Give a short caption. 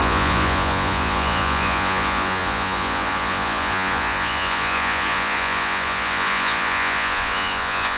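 A car drives past.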